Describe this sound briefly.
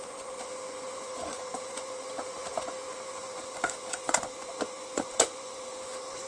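Scattered clicks and knocks of a project box and its parts being handled and fitted back together, over a steady electrical hum.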